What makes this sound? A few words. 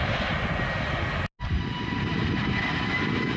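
jet airliner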